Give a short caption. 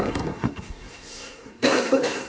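A man coughing in two bouts.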